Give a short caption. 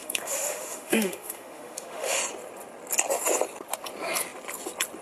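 Mouth sounds of someone eating.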